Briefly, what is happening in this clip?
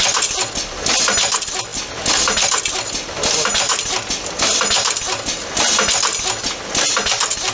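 Mang automated chamfering machine working through a batch of thin metal rods, chamfering their ends.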